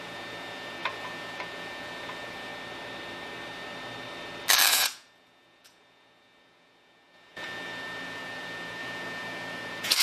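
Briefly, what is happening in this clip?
Steel bracket pieces being handled and test-fitted against a steering rack: a few light metal clicks and knocks over a steady electrical hum.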